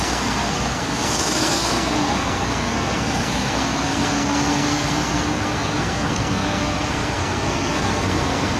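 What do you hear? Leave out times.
Steady city street traffic noise with a constant low hum.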